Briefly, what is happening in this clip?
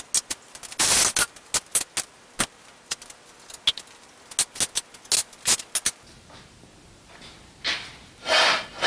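Oxy-acetylene torch flame hissing loudly in three long stretches as it heats a part on a tractor's front axle to loosen it.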